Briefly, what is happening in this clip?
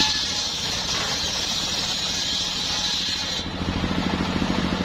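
Homemade circular sawmill with a large exposed blade ripping a log lengthwise into beams.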